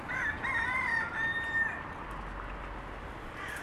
Binckhorst Mapping Project: Los Gallos. 12-02-2011/16:40h - Binckhorst Mapping Project: Los Gallos
Binckhorst Mapping Project: Los gallos
The Hague, The Netherlands, December 2011